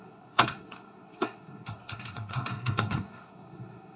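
Typing on a computer keyboard: a couple of separate keystrokes, then a quick run of keys about two seconds in, and one more near the end.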